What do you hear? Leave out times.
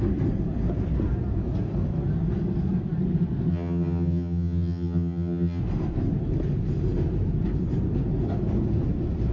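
Vintage Melbourne W2-class streetcar running on street track: a steady low rumble of motors and steel wheels on rail.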